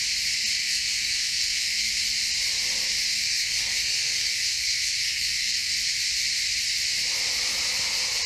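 Cicadas chirring steadily, a dense high buzz that holds unchanged throughout.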